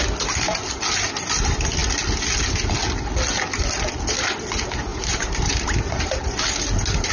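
Steel spoon stirring colostrum and sugar in a stainless steel bowl, with irregular scraping and clicking against the sides and bottom of the bowl.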